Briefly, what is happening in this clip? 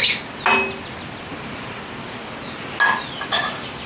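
A metal spoon clinking against a small enamel bowl.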